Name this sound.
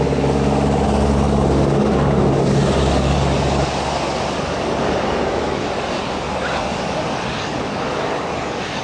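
vehicle engine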